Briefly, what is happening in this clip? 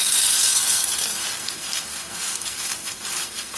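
Small chocolate crunch and caramel-nut crunch pieces poured onto an enamel tray.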